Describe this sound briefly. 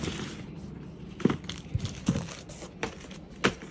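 Small paper product boxes and plastic wrapping being handled and pulled out of a cardboard carton: rustling and crinkling with a few light knocks as boxes bump together.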